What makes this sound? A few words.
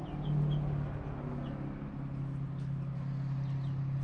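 chickens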